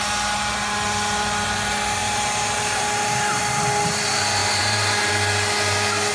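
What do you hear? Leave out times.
Three-spindle CNC router running: a high-speed spindle whines as its bit routes grooves into a wooden board, with hissing cutting noise. Steady motor tones change pitch and switch on and off several times as the gantry moves along the cut.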